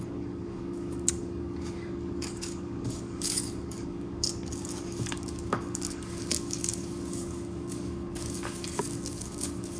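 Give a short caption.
Small metal jewelry pieces (chains, cufflinks, tie bars) clinking and sliding as they are picked up and set down on a cloth: scattered short clicks at irregular intervals, over a steady low hum.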